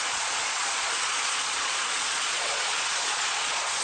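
Steel runners of a kicksled gliding over packed snow and ice, a steady scraping hiss while dogs pull it along.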